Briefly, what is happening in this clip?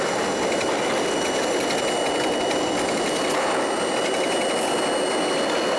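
Budd-built R32 subway train running at speed through a tunnel, heard from inside the front car: a steady, loud rumble of wheels on rail with a few faint high steady tones above it.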